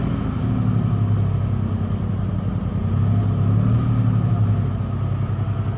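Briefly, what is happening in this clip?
Large forklift's engine running under load while carrying a heavy steam engine onto a trailer.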